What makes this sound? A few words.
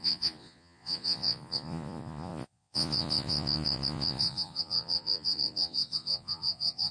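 cricket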